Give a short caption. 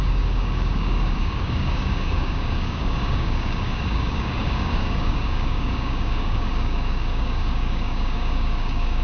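Car cabin noise while driving: a steady rumble of engine and tyres.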